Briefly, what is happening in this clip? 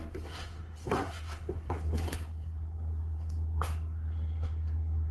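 Pneumatic staple gun firing staples into the wooden frame.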